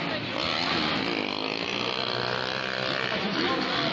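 Racing engines revving on a dirt track, their pitch rising and falling.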